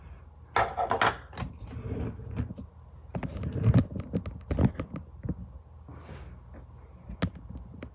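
Handling noise close to the microphone: scattered clicks, knocks and rustling, loudest in a cluster about a second in and again around four seconds, then a couple of lighter taps near the end.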